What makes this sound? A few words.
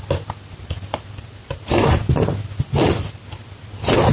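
thread through fabric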